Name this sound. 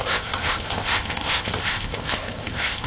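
spray bottle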